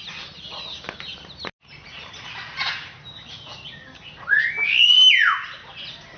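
Chickens clucking, with small birds chirping around them. About four and a half seconds in comes one loud call that sweeps up, holds briefly and falls away.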